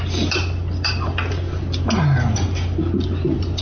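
Chopsticks and utensils tapping and clinking against dishes in a handful of sharp clicks, the loudest about half a second in, with a short murmur of a voice about halfway and a steady low hum underneath.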